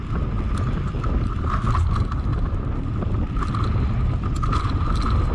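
Mountain bike descending a dirt trail: wind buffeting the microphone and tyres rumbling over the dirt, with frequent clicks and rattles from the bike over bumps. A steady high whine runs under it.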